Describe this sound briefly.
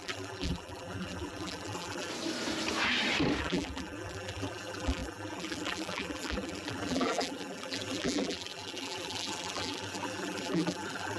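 Kitchen faucet running steadily into a stainless steel sink.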